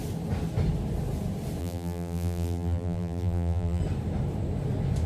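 Electric tram running along city street tracks, heard from inside the car: a steady low rumble.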